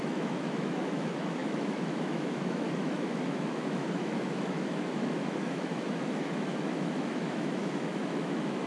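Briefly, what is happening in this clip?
A low, steady rush of flowing river water around a wading angler, even throughout.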